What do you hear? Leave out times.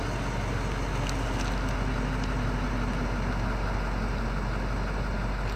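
International VT365 6.0-litre turbo-diesel V8 idling steadily, heard from inside the truck's cab.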